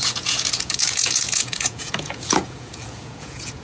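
Trading-card packaging being handled and opened: scattered light clicks, rustles and crinkles, with a sharper tap about two and a half seconds in.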